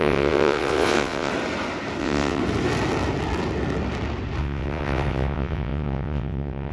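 Jet engines of four F-16 fighters flying past in formation: a loud, steady roar whose top end thins out as the jets draw away, near the end.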